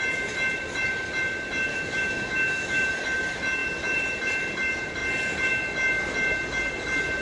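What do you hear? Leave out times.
Freight train of tank cars rolling steadily through a grade crossing: a continuous rumble and clatter of wheels on rail, with a few steady high-pitched tones over it.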